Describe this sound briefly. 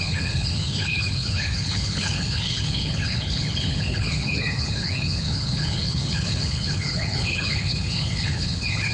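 Outdoor ambience: a steady high insect drone with many short bird chirps and calls scattered over it, above a low steady rumble.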